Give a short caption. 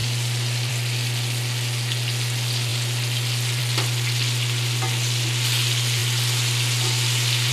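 Battered rock cod fillets frying in shallow oil in a cast-iron skillet: a steady, even sizzling. A steady low hum runs underneath.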